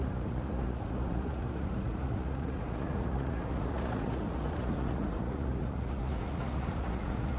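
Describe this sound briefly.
Steady road and wind rumble from a moving vehicle.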